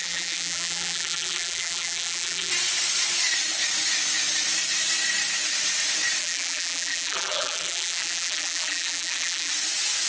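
Handheld power sander with a round sanding pad, its motor switched on abruptly and running steadily as it sands a turned hardwood newel post, then winding down near the end.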